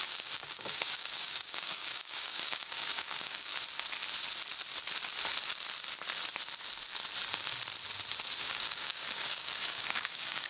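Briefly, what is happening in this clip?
Beef striploin steak searing over high heat in a cast-iron pan: steady sizzling with dense crackling.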